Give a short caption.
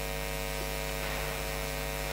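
Steady electrical mains hum.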